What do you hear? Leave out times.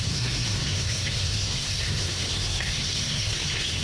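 Hot deep-frying oil in a steel wok sizzling with a steady hiss and scattered small crackles and pops, as a skimmer-load of freshly fried chicken pakodi drips oil back into it.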